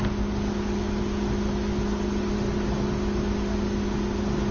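Steady low hum with a faint hiss underneath: background room tone, with no distinct handling or splashing sounds.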